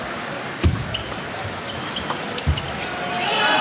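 Table tennis rally: sharp clicks of the celluloid ball off rackets and table, with two heavier thuds about one and three seconds in. Crowd noise swells near the end as the point finishes.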